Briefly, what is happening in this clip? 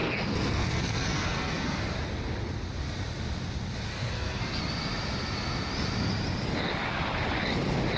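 Wind buffeting the microphone, a rushing noise that swells in gusts several times, with a faint wavering high whine underneath.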